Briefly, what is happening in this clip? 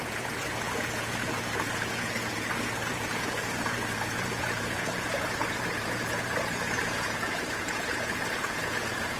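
Small floating fountain in a garden pond, its spray falling back onto the water in a steady trickling splash.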